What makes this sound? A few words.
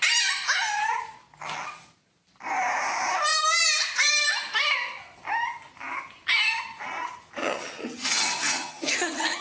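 dog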